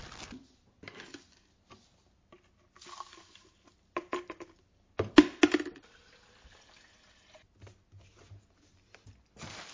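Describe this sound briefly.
Intermittent knocks and clicks with stretches of running or splashing water, in a small room.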